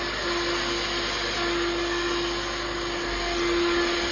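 Handheld hair dryer running steadily, air rushing with a constant motor hum, while the hair is blow-dried.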